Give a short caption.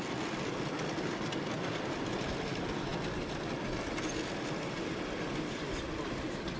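Miniature railway train running along the track: a steady, even rumble of wheels on rail.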